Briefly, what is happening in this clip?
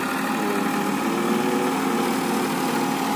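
Massey Ferguson 5245 DI tractor's three-cylinder diesel engine running steadily while ploughing.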